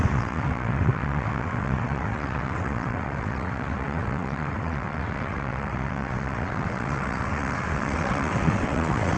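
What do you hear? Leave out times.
Outdoor engine noise: a low steady engine hum under a rushing background.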